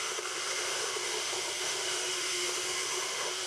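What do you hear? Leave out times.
Scroll saw running steadily with a constant hum, its blade cutting a pattern in thin plywood.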